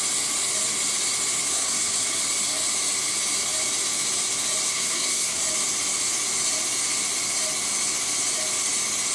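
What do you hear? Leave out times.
Steady hiss of the Aquablation system's high-pressure saline waterjet running at treatment power, about 85%, during prostate resection.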